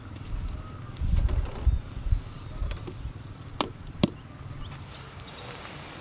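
A woven bamboo basket and tray being handled and set down on the ground: a few dull thuds, then two sharp knocks about half a second apart a little past halfway.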